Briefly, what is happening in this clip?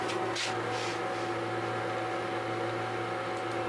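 Anolex 3020 desktop CNC router running its Z-probe routine: its stepper motors whine steadily at a constant pitch over a low hum.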